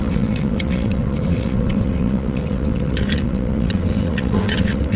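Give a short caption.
Scattered light clicks, scrapes and rubbing as gloved hands turn over and handle the round escutcheons and thumb turn of a stainless steel privacy pocket door lock, over a steady low hum.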